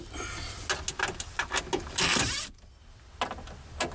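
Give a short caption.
Cordless drill whirring in short bursts as it backs out the bolts of a hybrid battery pack's metal cover, with clicks and clatter of bolts and tools handled between runs.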